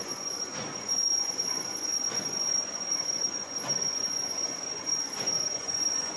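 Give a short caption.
Metal lathe turning a steel shaft under a cut, with a steady high-pitched squeal held over the machine's running noise and scattered small clicks.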